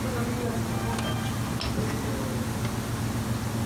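Steady low hum, with a faint click just after a second and a sharper metallic click a little under two seconds in as the locking pliers holding the hot bolt knock against the elevator chain pin.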